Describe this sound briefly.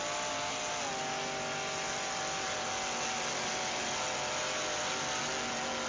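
High-horsepower truck engine held at high revs with its tyres spinning on concrete, a steady hiss over the engine note.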